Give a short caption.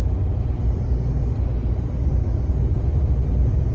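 Steady low rumble of a moving vehicle heard from inside it.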